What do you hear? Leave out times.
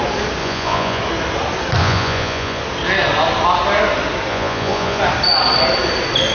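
A basketball bouncing a few separate times on a hardwood gym floor, each a single thump echoing in the large hall, with faint distant voices between.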